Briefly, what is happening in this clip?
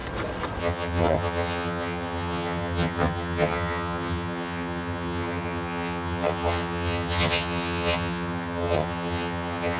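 Scattered small clicks, taps and rubbing of gloved hands fitting a new ribbed accessory drive belt around the alternator and engine pulleys.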